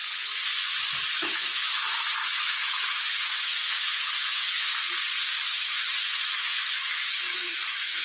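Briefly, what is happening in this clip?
Masala-marinated chicken pieces sizzling in hot oil in a kadai: a steady frying hiss that eases slightly over time, with a few faint soft knocks as more pieces go into the pan.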